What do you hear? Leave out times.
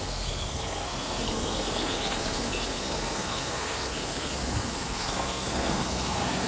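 Outdoor ambience: scattered short chirps of small birds over a steady hiss.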